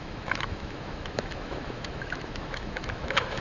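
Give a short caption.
Footsteps on dry forest ground of grass, pine needles and twigs.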